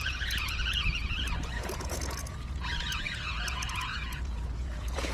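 Wind buffeting the microphone while a hooked fluke (summer flounder) is reeled in, splashing at the surface, with a brief splash and rustle about five seconds in as the fish is swung out of the water onto the grass. High wavering chirps come and go over it.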